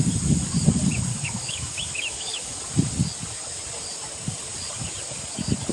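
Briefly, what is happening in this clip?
Rural outdoor ambience: a steady high insect drone.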